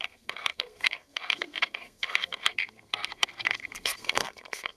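Quick, irregular clicks and scuffs of footsteps on a gritty stone floor, with indistinct voices of people nearby.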